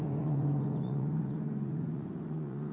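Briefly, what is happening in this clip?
Motor vehicle passing.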